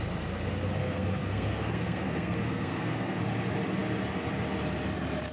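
Sonalika DI-50 RX tractor's diesel engine running steadily under load as it pulls a levelling implement through wet paddy-field mud.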